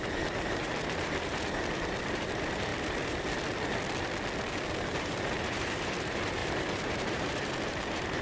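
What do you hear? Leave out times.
Yamaha RXZ 5-speed two-stroke single-cylinder engine, freshly rebuilt with a new piston and fitted with a cat silencer exhaust, running steadily at a 40–50 km/h cruise under a constant rush of riding noise.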